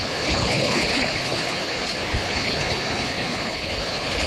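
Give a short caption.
Sea waves washing steadily on a beach, with gusts of wind buffeting the microphone now and then.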